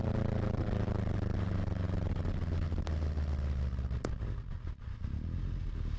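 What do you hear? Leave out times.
Exhaust of a Subaru WRX STI's turbocharged flat-four through an ETS quiet non-resonated muffler, the engine speed rising and falling in long sweeps.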